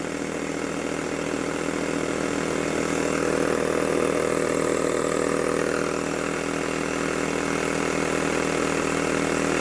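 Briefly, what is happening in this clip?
Electric air compressor running steadily, a little on the loud side, with a Jowitt poppet-valve model steam engine running on its compressed air.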